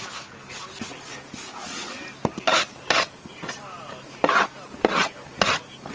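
Dough being worked by hand on a wooden board: short rubbing and scraping strokes. They are soft at first, then sharper and evenly repeated, about one every half second, from about two seconds in.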